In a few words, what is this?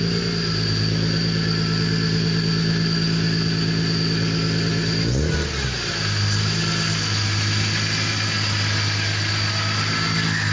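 car exhaust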